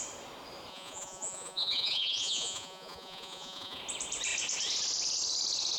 Moscow, Biruliovsky arboretum - Birds in the arboretum
Birds.
Sennh MKH-416 (to the east) -> Marantz PMD-661 -> iZotope RXII (EQ, gain).
5 June, 20:43